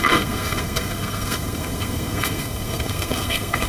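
Cardstock paper box being pressed and handled: one sharp papery crackle shortly after the start, then a few faint light taps and rustles.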